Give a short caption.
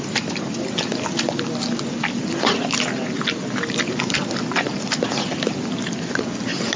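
A German shepherd mix chewing and biting at food, with scattered crunches and sharp clicks of its teeth.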